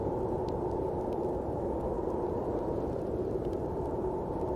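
Steady, deep snowstorm wind noise, muffled and even, with no gusts or breaks and little hiss above it.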